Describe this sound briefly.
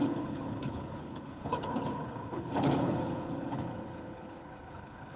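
Diesel tractor engine running under a hydraulic tipping trolley.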